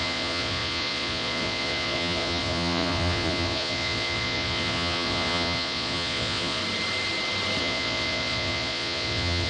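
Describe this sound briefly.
LINAX K-30 floor grinder and its vacuum dust collector running steadily: a constant rushing machine noise with a thin, steady high whine.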